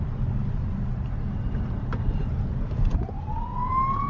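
Steady low rumble of a car rolling slowly, heard from inside the cabin. About three seconds in, a siren wail starts, climbing slowly in pitch.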